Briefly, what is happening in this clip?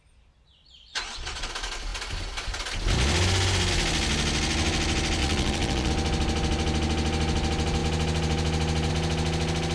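Mazda KL-DE 2.5-litre V6 on its first start after being fitted.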